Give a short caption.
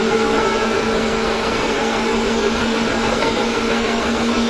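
Seibu 2000 series electric train running: steady motor and gear hum over rumbling running noise, its pitch rising slowly as the train gathers speed.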